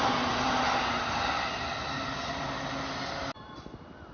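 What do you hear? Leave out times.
Electric commuter train running past close by: the rumble of wheels on rail.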